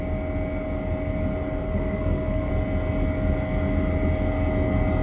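Steady hum and hiss of the Chinese space station's cabin air-circulation and equipment fans, with a few constant whining tones running through it.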